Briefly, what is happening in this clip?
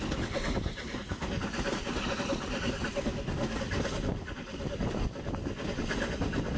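Steam-hauled passenger train climbing, heard from an open carriage window: a steady running din of wheels on the rails with scattered short knocks, and wind buffeting the microphone.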